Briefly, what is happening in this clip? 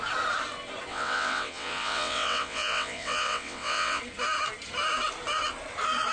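A caged flock of white laying hens clucking.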